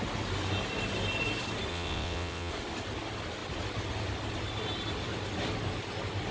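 Steady low background hum or rumble, even throughout, with no distinct event.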